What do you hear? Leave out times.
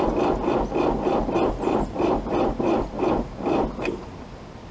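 Perkins 4.236 four-cylinder diesel in a JCB 1400B backhoe being turned over by its starter on a cold start.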